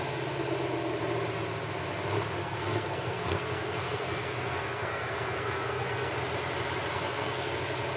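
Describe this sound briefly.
Chevrolet Pro Stock 4x4 pulling truck's engine revving up and holding a high, steady pitch at full throttle while dragging the weight sled.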